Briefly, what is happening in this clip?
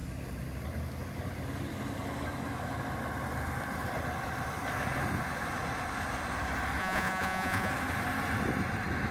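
Heavy earthmoving machinery running, a steady diesel engine drone.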